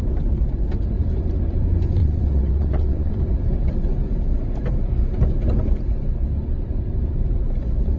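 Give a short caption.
Steady low rumble of a 4x4 driving through deep snow, heard from inside its cabin, with a few faint clicks and rattles scattered through.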